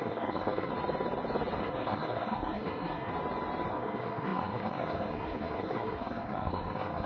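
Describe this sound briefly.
Military helicopter heard from inside its cabin with the side door open: steady, loud rotor and engine noise with a thin steady whine above it.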